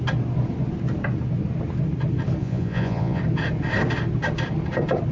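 Greased AR-15 barrel being slid into the upper receiver: faint metal scraping and light clicks, then one sharp metallic click near the end, a ping as the barrel extension's pin drops into the receiver's notch and seats.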